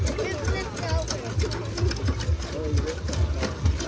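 Children working cast-iron hand water pumps: repeated clacking of the pump handles and water splashing into the troughs, over crowd chatter.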